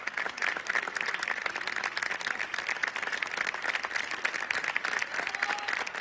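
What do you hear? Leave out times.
Audience applauding steadily, a dense, unbroken clapping.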